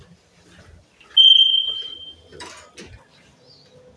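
A single high-pitched ding that starts sharply and fades out over about a second, followed by a brief rustle and a click.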